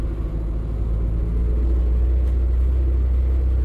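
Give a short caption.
Inside an Alexander Dennis E400 Hybrid MMC diesel-hybrid double-decker bus at speed: a loud low rumble with faint steady whine tones over it, the sound of the axles slightly audible at faster speeds.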